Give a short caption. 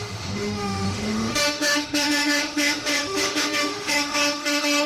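Truck air horns blown in a series of long blasts as heavy trucks pass, each blast a chord of several tones, changing from one blast to the next.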